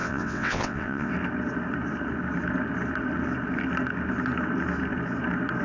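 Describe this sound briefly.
Wheels of a dog-drawn mushing rig rolling steadily on a tarmac path.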